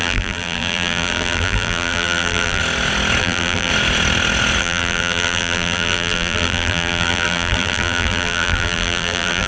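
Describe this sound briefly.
Briggs & Stratton LO206 single-cylinder four-stroke kart engine running hard on track, its pitch rising and falling over and over as the kart goes through the corners, with a few brief dips where the throttle is lifted.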